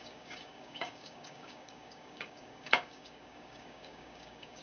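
A kitchen knife cutting bigfin reef squid on a wooden cutting board: scattered soft wet clicks and taps, with one sharp knock about three seconds in.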